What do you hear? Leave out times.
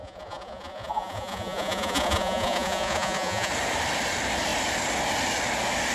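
Passenger train of Thello coaches passing through the station at speed.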